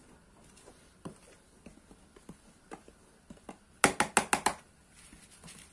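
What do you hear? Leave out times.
A hand stirring dry flour in a bowl, with faint soft rustles and light taps.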